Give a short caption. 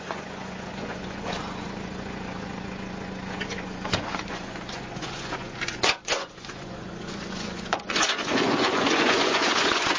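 Small truck's engine idling steadily, with footsteps crunching on snow and a few sharp knocks.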